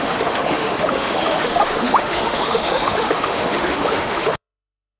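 Trickling, running water ambience, a steady bed of small bubbling blips, that cuts off abruptly near the end.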